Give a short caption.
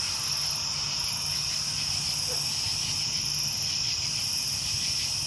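Crickets chirping in a steady, high-pitched night chorus, with a low rumble underneath.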